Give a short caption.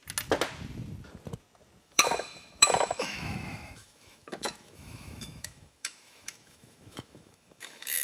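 Socket ratchet clicking in about six short runs as the motor-mount through bolts are worked loose, while a combination wrench holds the lock nut. Ringing clinks of steel tools on the metal engine case are mixed in.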